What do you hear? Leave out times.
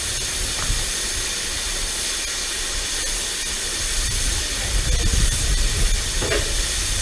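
Steam locomotive hissing steadily.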